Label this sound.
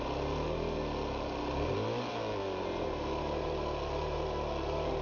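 dirt bike engine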